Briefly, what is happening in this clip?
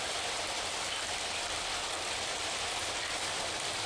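Steady rain falling: an even hiss with faint scattered ticks of drops.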